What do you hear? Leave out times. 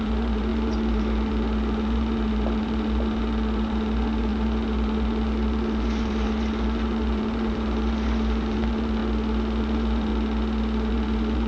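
Film projector running: a steady mechanical drone of its motor and fan, with an even low hum and a strong steady tone that do not change.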